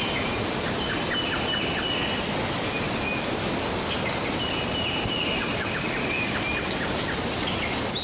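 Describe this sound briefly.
Nature ambience recording of birds calling in short, repeated chirping phrases over a steady outdoor hiss.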